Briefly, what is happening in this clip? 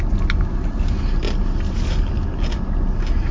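Crunching of a thick, crispy fried corn tostada shell being bitten and chewed.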